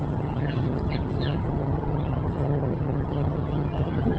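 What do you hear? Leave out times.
Birds calling again and again in short, scattered calls over a steady low rush of wind and sea.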